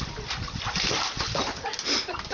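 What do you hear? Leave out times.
German shepherd puppy splashing and sloshing the water in a plastic tub with its paws and head, in irregular splashes.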